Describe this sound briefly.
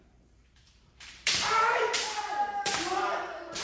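Kendo kiai: about six sharp yells that each slide down in pitch, struck out together with the crack of bamboo shinai hitting armour and a stamp on the wooden floor.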